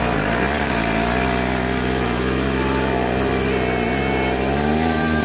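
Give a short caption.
Yamaha SS110-based 110 cc scrambler motorcycle engine pulling under load as it climbs a steep dirt track slowly, its revs rising and falling.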